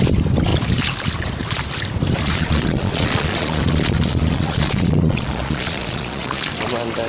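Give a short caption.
Wind buffeting the phone's microphone in gusts, over the wash of sea surf.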